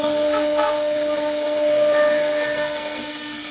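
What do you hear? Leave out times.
CNC router spindle whining at a steady high pitch while its bit carves into a wooden panel.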